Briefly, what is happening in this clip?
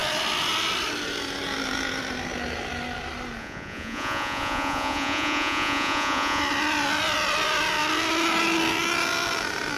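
FS Racing 31801 1/8-scale RC monster truck's 4.8 cc two-stroke nitro engine running as the truck is driven, its pitch rising and falling with the throttle.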